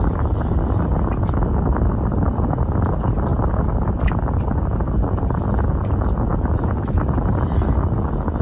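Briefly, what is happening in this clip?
Steady low rumble inside a car cabin.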